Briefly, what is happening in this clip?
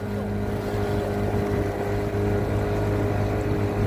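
Outboard motor pushing an inflatable dinghy, running at a steady speed with an even hum.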